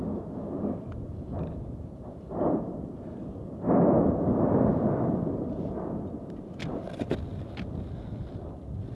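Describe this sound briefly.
Strombolian explosions at Etna's Southeast Crater.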